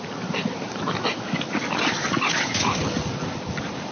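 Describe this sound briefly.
Dogs at play, one of them giving short, faint vocal sounds.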